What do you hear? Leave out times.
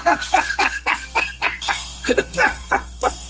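A man laughing hard.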